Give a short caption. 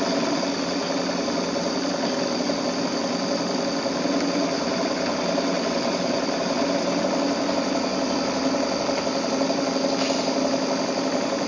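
Miniature vertical steam engine running steadily in live steam and belt-driving a small dynamo.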